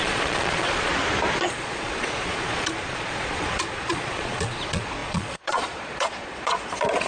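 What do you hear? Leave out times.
A hand blade working green bamboo poles.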